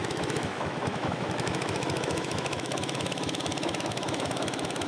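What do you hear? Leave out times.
Long-tail boat engine running steadily at close range, a fast, even chugging that continues throughout.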